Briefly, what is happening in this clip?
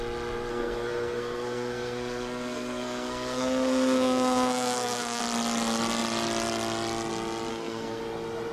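Radio-controlled scale model de Havilland Chipmunk flying, its engine and propeller droning steadily.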